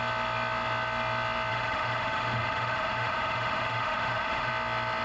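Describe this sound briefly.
2004 Carrier 3-ton heat pump outdoor unit running in defrost mode: a steady buzzing hum with a whine from its compressor.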